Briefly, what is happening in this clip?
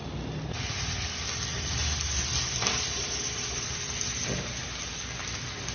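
Food frying in a hot pan.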